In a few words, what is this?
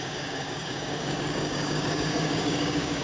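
diesel locomotive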